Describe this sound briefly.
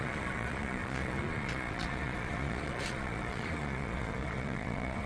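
Circular-saw canter (twin 37 kW saw shafts) and its powered roller conveyor running, a steady mechanical hum with several steady tones; a few light knocks.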